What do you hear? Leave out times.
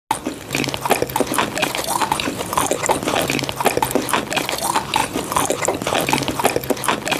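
Close-miked mukbang eating sounds: wet, crunchy chewing and biting with dense, irregular mouth clicks.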